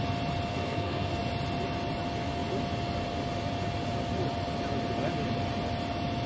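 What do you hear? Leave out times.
Steady turbine whine over a rush of air from the parked Airbus Beluga XL, with two constant tones and no change in pitch or level: the aircraft's auxiliary power unit running on the ground.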